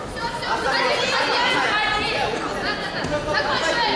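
Several people's voices talking and calling out over one another: chatter from the people in the hall.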